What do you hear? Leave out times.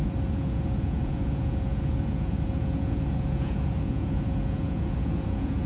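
Cabin noise inside a Boeing 757-200 climbing shortly after takeoff: a loud, steady roar of the jet engines at climb power, with a steady mid-pitched hum over a deep rumble.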